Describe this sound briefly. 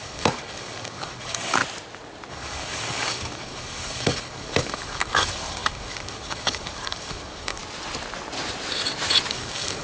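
Small axe chopping into the bark of a red cedar trunk in a series of sharp knocks.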